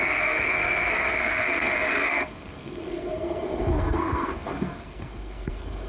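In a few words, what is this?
vape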